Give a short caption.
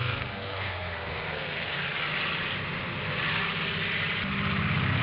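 Hangar 9 Saratoga radio-controlled model airplane in flight, its engine and propeller running steadily.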